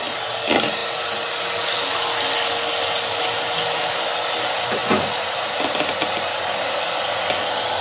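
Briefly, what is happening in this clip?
Electric hand mixer running steadily, its beaters whisking egg whites in a plastic bowl.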